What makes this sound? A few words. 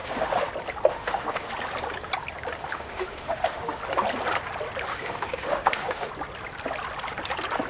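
water lapping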